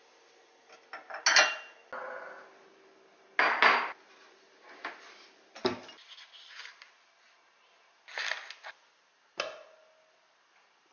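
Dishes and kitchenware being handled: about six separate clinks, clatters and knocks. One is a duller thump about five and a half seconds in, and the last is a clink that rings briefly.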